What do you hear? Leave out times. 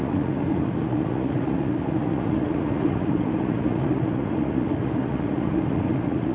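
Jet airliner cabin noise heard from a window seat: a steady drone of engines and rushing air, with a low even hum underneath.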